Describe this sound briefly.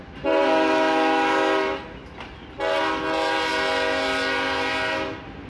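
Freight locomotive air horn sounding four separate blasts, several notes at once, the third blast the longest. A faint rumble of the passing train lies under it.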